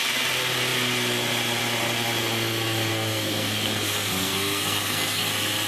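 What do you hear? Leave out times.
Angle grinder with a cut-off disc slicing through a metal padlock body: a steady, loud grinding with the motor's tone shifting as the disc bites into the metal.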